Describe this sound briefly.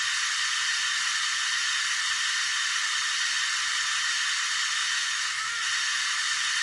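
Märklin BR 01 model steam locomotive's sound decoder playing a steam hiss through its small speaker.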